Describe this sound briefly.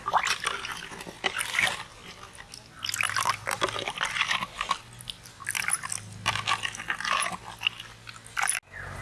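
Steel spoons stirring drink mix in glass bowls, scraping and clinking irregularly against the glass.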